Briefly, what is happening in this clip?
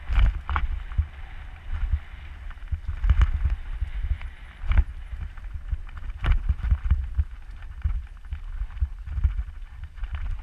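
Downhill mountain-bike run heard from a helmet camera on a Canfield Brothers Yelli Screamy 29er hardtail: heavy wind buffeting on the microphone, a steady hiss of tyres on loose dirt, and frequent sharp knocks and rattles as the bike hits bumps and rocks.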